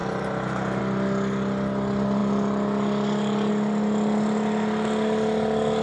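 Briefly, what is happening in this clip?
Diesel pulling truck (Chevrolet Silverado body, 3.0 Limited Pro Diesel class) under full throttle, dragging a weight-transfer sled.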